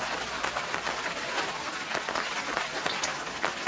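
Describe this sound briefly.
Steady rain falling, with many small drops ticking throughout.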